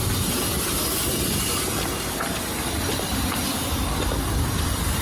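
A steady hiss over a low rumble, with a few faint ticks from footsteps partway through.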